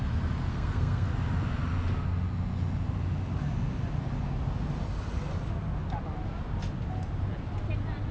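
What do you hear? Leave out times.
Steady low hum of outdoor road traffic, with faint voices in the background.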